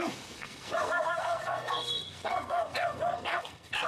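A dog barking and whining: a drawn-out wavering whine about a second in, then a run of short, sharp barks.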